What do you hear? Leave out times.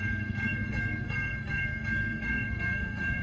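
Railroad crossing bell ringing steadily as a CN diesel-led freight train approaches.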